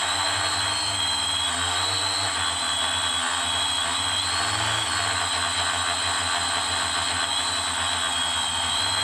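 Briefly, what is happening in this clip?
Quadcopter's electric motors and propellers running, heard close from the drone's own onboard camera: a loud, constant whine over a rushing noise.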